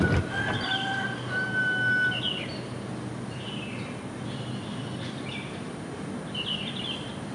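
Outdoor ambience: a steady background hiss with short bird chirps and calls scattered through it, and a few knocks at the very start.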